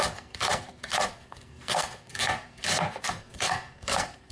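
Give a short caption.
Chef's knife chopping a thick green onion (daepa) into chunks on a wooden cutting board.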